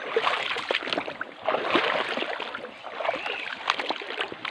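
Shallow seawater sloshing and splashing around wading feet and hands on a low-tide reef flat, with many small irregular clicks and knocks.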